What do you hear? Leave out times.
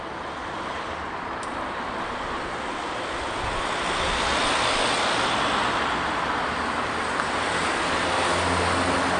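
Street traffic.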